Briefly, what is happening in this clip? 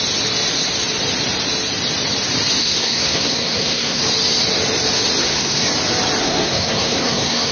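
Steady hissing noise of a plywood mill's veneer core composer line in operation, even throughout, with a faint low hum under it.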